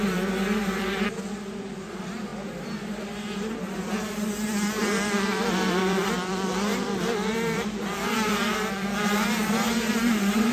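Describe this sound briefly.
Several 65cc two-stroke motocross bikes racing, their engines revving up and down and overlapping one another.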